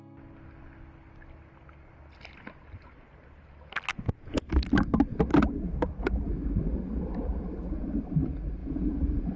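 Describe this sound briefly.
Sea water around a phone held at the waterline.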